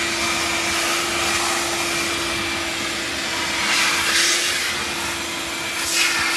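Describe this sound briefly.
Wet/dry shop vacuum running steadily, its motor giving a constant whine under a loud rush of air as the hose sucks up standing floodwater from a tile floor.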